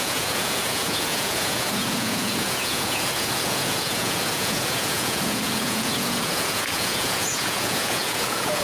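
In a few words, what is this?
ambient noise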